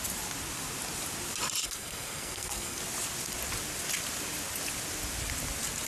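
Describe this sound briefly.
Scattered clicks and rustles of people eating at a table: spoons tapping against bowls and leafy greens being handled and folded.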